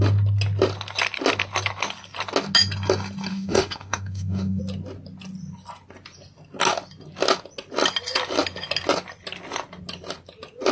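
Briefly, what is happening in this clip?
Close-up crunching and chewing of hard chunks of eating clay: sharp crunches at irregular intervals with softer chewing between them.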